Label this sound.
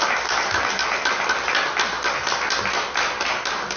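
audience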